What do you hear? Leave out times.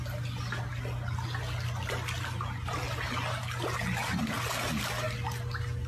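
Pool water splashing and lapping gently as a young lion swims through it, with small splashes now and then, over a steady low hum.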